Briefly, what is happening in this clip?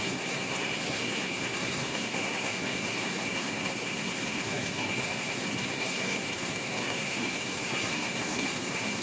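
Motorised rail inspection car running steadily along the track: a constant rush of running noise from the car and its wheels on the rails, with a steady high whine over it.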